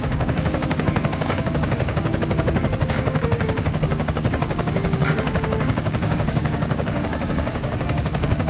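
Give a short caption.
Helicopter rotor sound, a steady rapid chopping for the toy helicopter being flown by hand.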